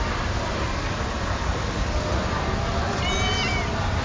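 Female calico cat meowing for food: one short, high cry about three seconds in, over a steady low background rumble.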